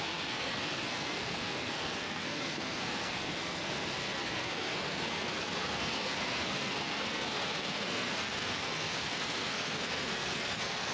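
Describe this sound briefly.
Steady rushing of whitewater from river rapids and falls.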